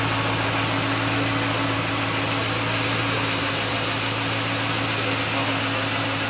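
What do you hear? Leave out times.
Steady, unchanging low mechanical hum: two constant low tones over an even hiss.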